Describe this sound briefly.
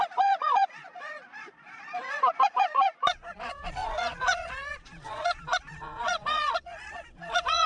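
Geese honking and cackling, many calls overlapping in a steady din.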